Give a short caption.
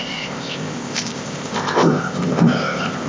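Small birds chirping now and then over a steady low hum.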